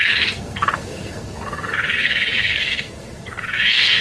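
Tropical forest animal calls: high-pitched trilling calls that swell and fade in several waves, the longest about a second and a half.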